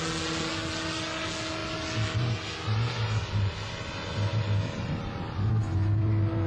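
Engine of a radio-controlled model biplane running at a steady pitch in flight. It fades a second or so in as the plane flies off and grows strong again near the end. Wind gusts buffet the microphone.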